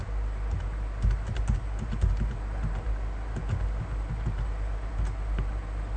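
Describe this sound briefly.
Computer keyboard typing in short runs of keystrokes.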